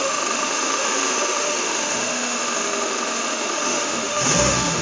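VW Gol's carburetted 1.6 CHT four-cylinder engine idling with a tec-tec tapping that sounds like valve noise. The owner traces it instead to play in the clutch shaft support, which he reckons must be a seized bushing. There is a brief low rumble about four and a half seconds in.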